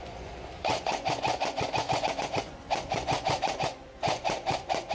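Airsoft rifle firing in rapid strings of shots, about seven a second: a long string about a second in, then shorter ones.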